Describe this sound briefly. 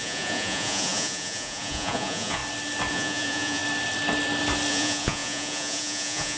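Numatic Henry cylinder vacuum cleaner running steadily with a constant motor whine, its floor tool worked back and forth over a carpet, with scattered light knocks and clicks.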